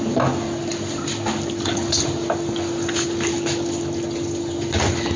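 Soft wet squelching of hands working marinade into raw whole chickens on a metal baking tray, with a few light knocks, over a faint steady hum.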